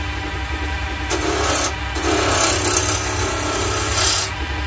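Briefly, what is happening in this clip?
A freshly sharpened bowl gouge cutting a spinning wooden spindle on a Draper wood lathe.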